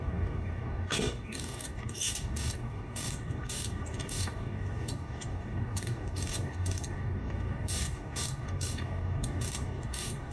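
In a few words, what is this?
ratchet wrench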